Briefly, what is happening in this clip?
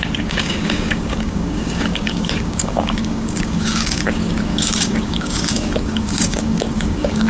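Close-miked biting and chewing of fresh pink and white strawberries: wet, juicy mouth sounds with many sharp clicks and smacks as the fruit is bitten and chewed.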